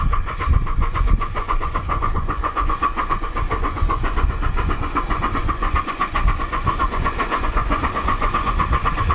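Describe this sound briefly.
Steam tank locomotive hauling a passenger train, working steadily as it comes round the curve, its sound growing closer.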